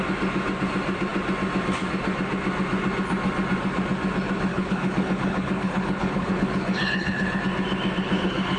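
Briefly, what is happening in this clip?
Alsthom AD24C diesel-electric locomotive idling steadily.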